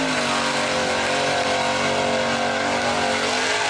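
Lifted SUV's engine revved hard and held at high revs under load through the mud course, easing off near the end.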